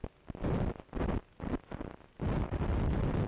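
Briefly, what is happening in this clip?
Loud bursts of static hiss from an analog FPV video receiver's audio channel, coming and going irregularly as the radio signal breaks up.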